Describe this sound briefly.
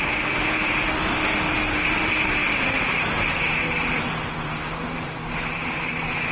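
Jet ski engine running on the water over a steady rush of water and wind.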